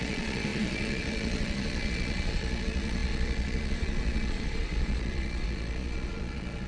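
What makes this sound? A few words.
bus engine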